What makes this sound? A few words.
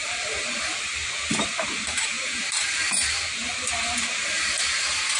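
metal mould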